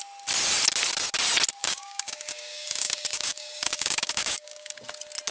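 Makita 18V cordless drill boring into a metal frame rail: the motor whines over the scraping cut in two short bursts, stopping about two seconds in. After that, scattered clicks and small metal handling knocks as parts are fitted.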